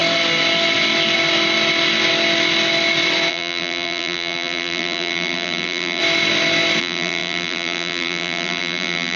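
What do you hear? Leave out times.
Milling machine running with its cutter milling metal knife bolsters, a steady machine whine with several held tones over cutting noise.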